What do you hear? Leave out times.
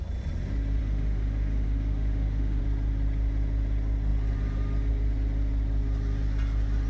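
Engine of the asphalt paving equipment running steadily.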